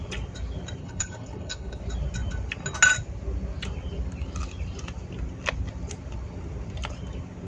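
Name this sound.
chopsticks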